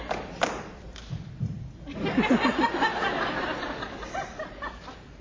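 Audience laughter, swelling about two seconds in and then dying away, with a sharp knock about half a second in.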